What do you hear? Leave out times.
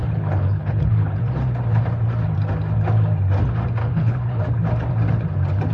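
LG F13D9NC front-loading washing machine tumbling wet clothes during a rinse: a steady motor hum with water sloshing and the load slapping in the drum.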